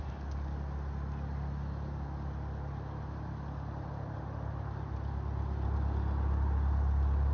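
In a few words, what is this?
airplane engine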